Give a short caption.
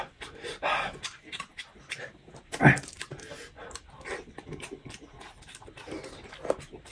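Close-up eating sounds: noodles slurped from a bowl and chewed, with chopsticks clicking against plates and bowls.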